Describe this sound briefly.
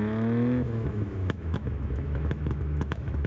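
Nissan Skyline R34 GT-R's RB26DETT straight-six, breathing through a custom 3-inch exhaust, driving on the road. The engine note climbs and levels off several times as it pulls through the gears.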